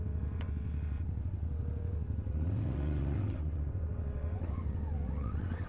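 ATV engine running steadily at low trail speed, revving up and back down once about halfway through.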